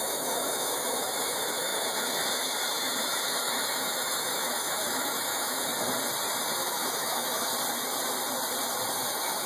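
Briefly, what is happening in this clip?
Kuraki vertical machining center milling a metal block: the spindle and cutter run with a steady cutting noise.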